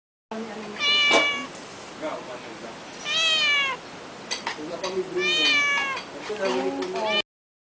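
Tabby cat meowing at close range: three drawn-out meows about two seconds apart, then a run of shorter ones near the end, with a few sharp clicks between. The sound starts about half a second in and cuts off suddenly.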